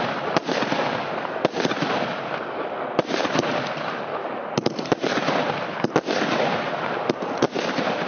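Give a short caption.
Piromax Falcon 64-shot 20 mm fireworks cake firing shot after shot without a break: a steady run of launches and bursts with many sharp pops.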